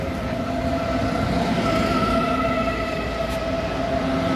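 Munich S-Bahn electric multiple unit moving off past the platform: a steady electric whine in several tones from its drive over a low rumble of wheels on the rails.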